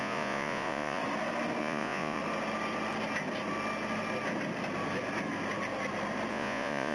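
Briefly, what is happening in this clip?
Tractor engine running steadily, with a constant low hum.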